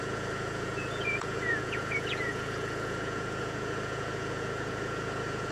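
A steady hum and hiss with a faint steady high tone. About a second in comes a single sharp click, among a few short high chirps.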